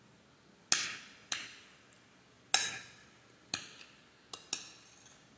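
Metal spoon clinking against a glass bowl while scooping food: six or seven sharp clinks at uneven intervals, each ringing briefly.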